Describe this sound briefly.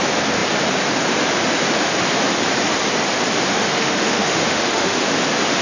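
Steady rushing of the Storforsen rapids, a powerful flow of open water pouring over rocks.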